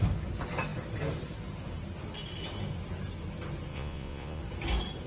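Ceramic tableware clinking a few times over a steady low hum, with one clear ringing clink about two and a half seconds in and a dull knock near the end.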